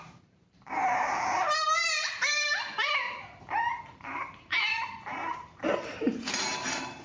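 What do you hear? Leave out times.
Dogs whining and yipping: a string of short, high cries that rise and fall in pitch.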